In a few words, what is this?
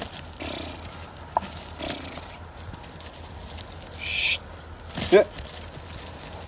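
human voice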